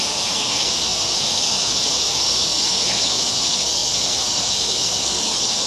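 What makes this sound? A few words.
insects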